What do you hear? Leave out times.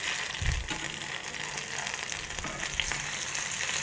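Murrel (korameenu) steaks in a cornflour and rice-flour coating sizzling steadily as they shallow-fry in oil in a pan, with a metal spatula turning the pieces now and then.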